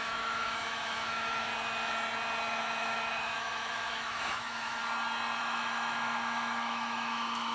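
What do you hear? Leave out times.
Hot-air heat gun running steadily, a motor hum over a blowing hiss, shrinking a ring cut from a plastic bottle onto a shock absorber's metal spring-cover tube.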